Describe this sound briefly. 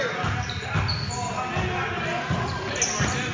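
Basketball bouncing off a hardwood-style gym court during play, with repeated dribbles and impacts, players' footsteps and voices calling out, all echoing in a large gym.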